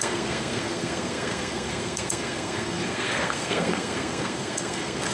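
A few faint, scattered clicks from someone working a laptop, over quiet room tone: two close together at the start, then single ones about two seconds in and near the end.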